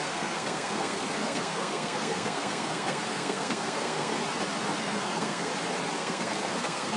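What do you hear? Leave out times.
Waterfall: a steady, unchanging rush of falling water.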